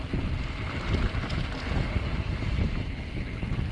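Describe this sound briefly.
Wind buffeting the microphone of a handlebar-mounted action camera on a full-suspension mountain bike riding fast down a dry dirt singletrack, with the tyres rumbling over the dirt.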